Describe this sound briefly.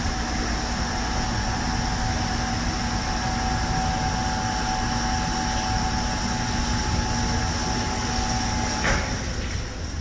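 Wave solder pallet cleaning machine running a cleaning cycle with its rotating basket: a steady mechanical drone with a high whine.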